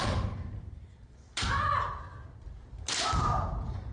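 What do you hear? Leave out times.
Kendo sparring: four sharp strikes of bamboo shinai and stamping feet on a wooden floor, mixed with loud kiai shouts.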